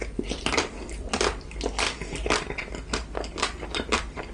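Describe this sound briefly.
Biting into a white chocolate Magnum ice cream bar.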